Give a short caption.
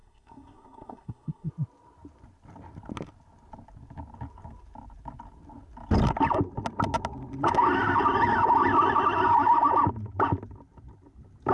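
Underwater sound around a speargun.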